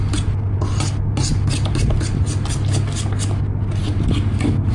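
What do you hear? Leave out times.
Utensil stirring batter of mashed banana and egg in a ceramic bowl, scraping and clicking against the bowl in quick, regular strokes, with a steady low hum underneath.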